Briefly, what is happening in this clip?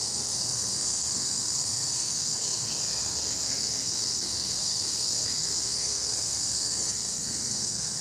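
Steady, continuous high-pitched insect chorus, an even shrill buzz that does not let up.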